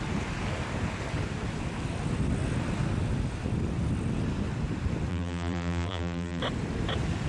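Wind rumbling and hissing on the microphone, with three short, high beeps about half a second apart a little after five and a half seconds in.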